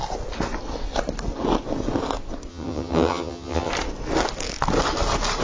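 Close-miked crunching of frozen matcha ice being bitten and chewed. Near the end a metal spoon scrapes and digs into the ice in a plastic tub.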